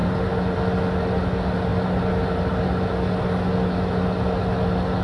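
Steady background hum with two unchanging low tones over a faint hiss; nothing else happens.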